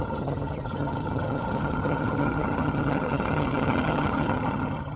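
Boat outboard motor running steadily.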